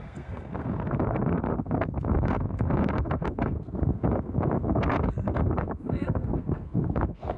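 Strong wind buffeting the phone's microphone in loud, uneven gusts, building about half a second in.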